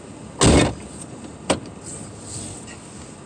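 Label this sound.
car interior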